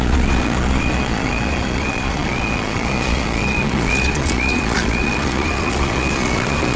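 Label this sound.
level crossing alarm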